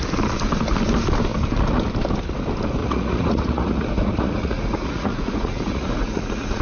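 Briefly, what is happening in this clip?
Mountain bike, a Lapierre Zesty, riding a dirt trail: tyres rolling over gravel and rocks, with the chain and frame rattling in constant small clicks. Wind rumbles on the chest-mounted action camera's microphone.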